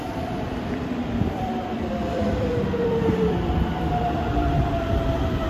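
Keikyu 600 series electric commuter train running into a station platform and braking. Its motors give a whine that falls slowly in pitch as it slows, over the rumble of the wheels on the rails.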